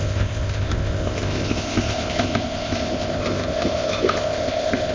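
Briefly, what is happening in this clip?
Polaris Ranger XP UTV engine running under load as it pulls a disc harrow through soil.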